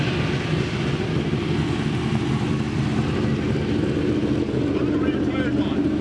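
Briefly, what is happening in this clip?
Race car engine idling steadily as the car is driven slowly up wooden ramp boards onto a trailer.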